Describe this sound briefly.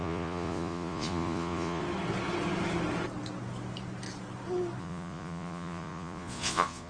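Room tone with faint background voices.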